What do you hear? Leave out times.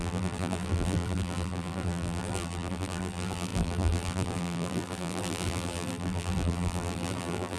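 A train running on the rails, heard from aboard the moving train.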